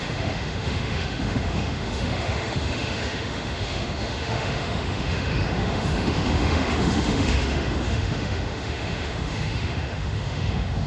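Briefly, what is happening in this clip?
Intermodal freight train's double-stack container cars and trailer flatcars rolling past, steel wheels rumbling and clacking over the rail joints, with a high wheel squeal at times.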